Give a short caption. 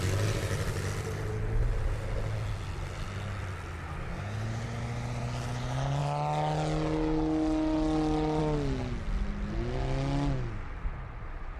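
A Valach 280 B4 four-cylinder engine and propeller on a giant radio-controlled Piper Clipped Wing model plane in flight.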